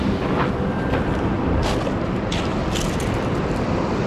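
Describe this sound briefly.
Steady rush of surf washing onto a pebble beach, mixed with wind rumbling on the microphone, with a few brief sharp clicks.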